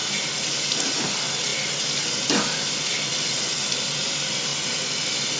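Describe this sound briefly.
Bathroom tap running steadily into a sink, with scattered splashes as water is scooped up and onto the face to rinse off face wash.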